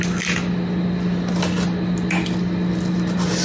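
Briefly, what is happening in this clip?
Boiled crawfish being eaten by hand: scattered short wet smacks, shell cracks and chewing sounds.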